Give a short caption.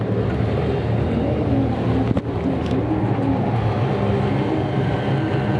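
Racing jet ski engines running hard, a steady drone whose pitch rises and falls as the craft turn.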